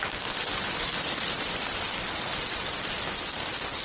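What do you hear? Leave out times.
Potatoes and vegetables frying in a cast iron pan, a steady sizzle with a few small clicks as they are stirred with a wooden spatula.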